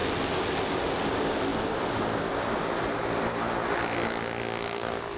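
Motorcycle engine running steadily at riding speed, heard from on the bike, with a broad rushing noise of wind and road over it.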